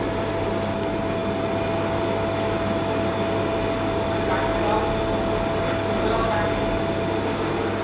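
Restaurant room noise: a steady machine hum with one constant tone running through it, and faint voices in the background.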